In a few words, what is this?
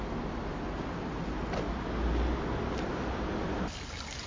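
fountain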